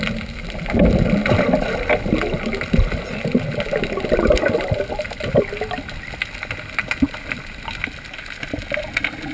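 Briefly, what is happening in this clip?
Underwater sound heard through a GoPro's waterproof housing: muffled churning water noise with scattered faint clicks as a freediver swims down over the seabed.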